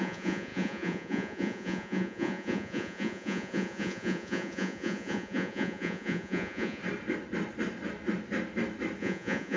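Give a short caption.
Steam locomotive chuffing played through a model railroad's sound system.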